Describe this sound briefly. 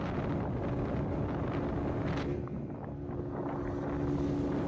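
A petrol-engined motorboat running at speed with a steady engine drone. Wind buffets the microphone and water rushes past the hull.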